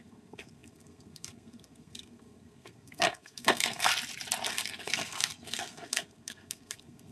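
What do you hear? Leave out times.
Hands squishing and kneading a large mass of mixed slime with foam beads in it: wet clicks and pops.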